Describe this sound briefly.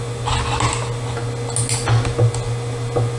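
Scattered, irregular clicks of a computer mouse and keyboard, a dozen or so over the stretch, over a steady low electrical hum.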